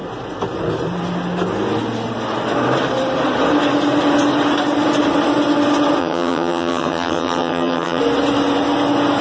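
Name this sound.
tractor and baler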